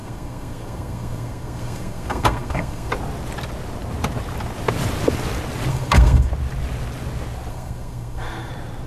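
Car door opened with clicks of the handle and latch, a rustle as someone slides onto the seat, then the door shut with one heavy, deep thump about five and a half seconds in.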